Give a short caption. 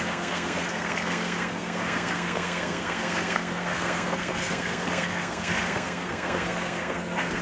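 A small boat's motor running steadily at low speed, with water splashing at the hull and wind buffeting the microphone.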